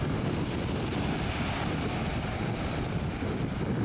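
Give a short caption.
Steady wind rumble on the microphone over waves and the wash of a fishing trawler running past under power.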